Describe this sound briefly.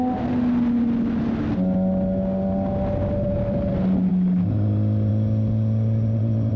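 BMW S1000RR inline-four engine running at road speed.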